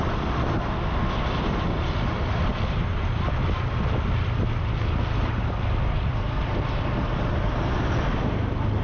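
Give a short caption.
Honda Super Cub C125's single-cylinder four-stroke engine and exhaust running steadily while riding along.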